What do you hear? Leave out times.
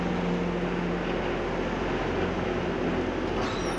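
Farmall Super MTA tractor's engine running as the tractor is driven, its pitch wavering slightly.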